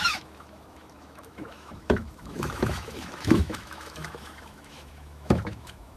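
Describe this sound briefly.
Water slapping against the side of a small fishing boat, with a few sharp knocks against the hull over a low steady hum.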